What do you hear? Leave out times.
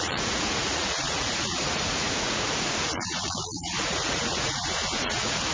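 Steady, even hiss of static noise with no other sound in it.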